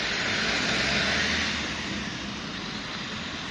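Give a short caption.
Steady city street noise.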